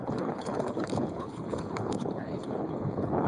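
Wind buffeting a phone microphone on a moving bicycle: a steady rush, with scattered clicks and knocks from the ride.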